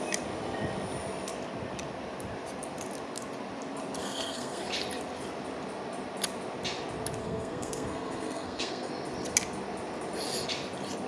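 Close-up eating sounds of cooked crab being picked apart and eaten by hand: scattered small clicks and crackles of shell, with wet sucking and chewing, over steady background noise.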